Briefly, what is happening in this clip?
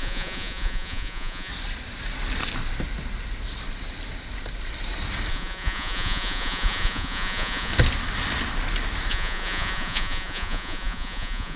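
Wind buffeting the microphone over water rushing and splashing along the hull of a Laser dinghy sailing fast in strong wind. A few sharp knocks are heard.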